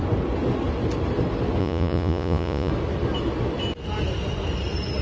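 Steady rumble of a moving passenger train heard from inside the coach. The sound drops out for a moment about four seconds in, then a thin high steady whine joins it.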